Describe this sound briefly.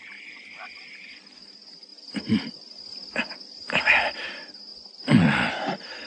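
Crickets chirping in a steady high trill at night, while a man strains and groans with effort in a few loud bursts.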